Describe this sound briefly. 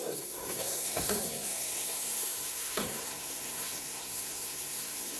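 Steady sizzling hiss from a pot of aromatics cooking on the stove as a wooden spoon stirs them, with a couple of light knocks of the spoon against the pot.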